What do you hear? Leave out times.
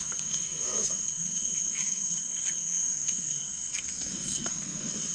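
Insects trilling steadily in a high continuous tone, with soft scraping, clicking and rustling as a knife digs mushrooms out of soil and dry leaf litter.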